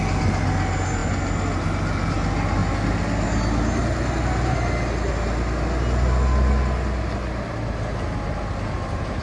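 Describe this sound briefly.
Orion VII diesel-electric hybrid city bus pulling away from a stop and driving off.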